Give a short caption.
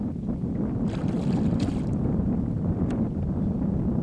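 Wind rumbling on the microphone and choppy lake water slapping against a wooden rowing boat, with a few knocks from the boat.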